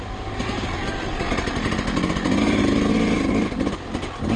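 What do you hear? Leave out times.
Dirt bike engine revving up and down while ridden over a rough trail, heard close from a camera mounted on the bike.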